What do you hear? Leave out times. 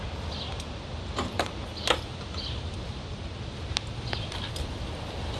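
Scattered small clicks and taps from hands handling plastic wire connectors and wire, over a steady low hum.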